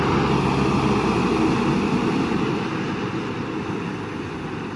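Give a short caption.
JCB 3DX backhoe loader's diesel engine working hard as the machine ploughs through shallow river water, with water splashing around the wheels and bucket.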